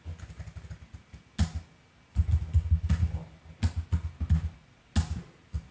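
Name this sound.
keyboard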